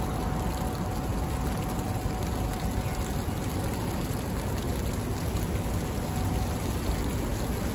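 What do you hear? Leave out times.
Steady outdoor hiss with wind rumbling on the microphone.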